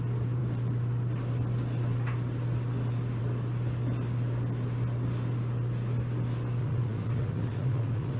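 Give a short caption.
Maytag clothes dryer running mid-cycle: a steady, even hum from the motor and the turning drum.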